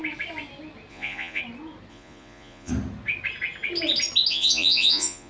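European goldfinch singing: short runs of rapid twittering notes, then a louder, longer phrase that climbs higher and ends about five seconds in. A soft thump sounds about two and a half seconds in.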